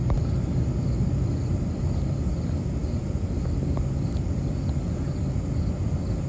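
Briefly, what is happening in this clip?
Steady low background rumble with a few faint short clicks.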